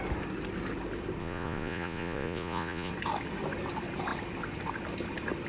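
Water trickling steadily, with a few faint clicks.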